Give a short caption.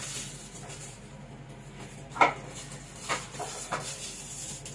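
Small cardboard gadget boxes and their contents being handled and opened: a few short sharp taps and rustles.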